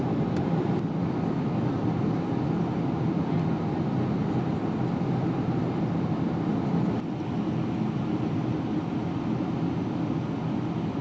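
Steady cabin noise of a Boeing 777-200 in flight, heard inside the cabin: a low, even drone of the engines and the air rushing past the fuselage. The level dips slightly about seven seconds in.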